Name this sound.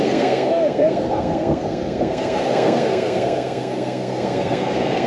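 ocean surf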